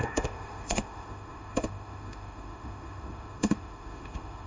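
Computer keyboard keys clicking as Japanese text is typed: a few separate, irregularly spaced keystrokes, faint, with the sharpest one about a second in.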